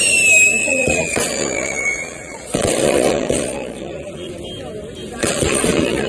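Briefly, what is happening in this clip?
Diwali sky-shot aerial fireworks bursting overhead: a series of sharp bangs at irregular intervals, about nine in all.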